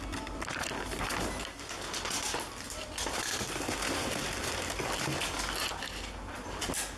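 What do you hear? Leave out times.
Paper and tissue paper rustling and crinkling, with many irregular sharp clicks and light knocks, as sneakers are handled in their cardboard boxes.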